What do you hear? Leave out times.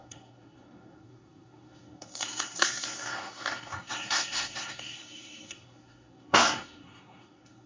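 Boiled crawfish being peeled and eaten by hand: scattered small shell cracks and clicks.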